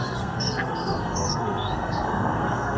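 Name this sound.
songbird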